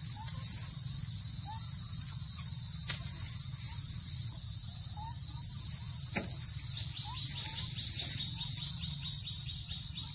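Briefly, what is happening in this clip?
Steady, high-pitched drone of insects in the forest, with faint, scattered bird chirps and a few brief clicks.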